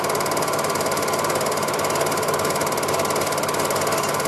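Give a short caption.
Cine film projector running: a steady mechanical whirr and rapid clatter of the motor and film transport, even and unchanging throughout.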